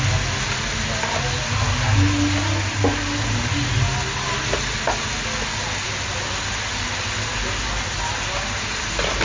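Food stir-frying in a hot pan: a steady sizzle while a utensil stirs it, with a few sharp clicks of the utensil against the pan, the loudest near the end.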